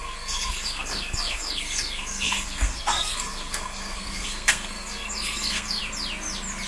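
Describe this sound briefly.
Oil palm fruit bunches being lifted and tossed from a pickup's bed into a truck, with a few sharp knocks as they land, and birds chirping repeatedly over a steady low hum.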